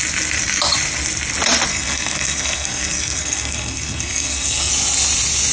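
Flour-dusted grits patties frying in a skillet of oil, giving a steady sizzle, with two sharp clicks about a half and one and a half seconds in.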